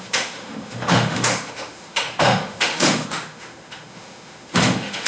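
Doors knocking and rattling in their frames as a kitten pushes and paws at the gap between them: a series of irregular knocks, several coming in quick pairs.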